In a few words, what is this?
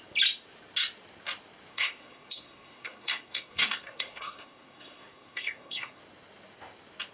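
budgerigar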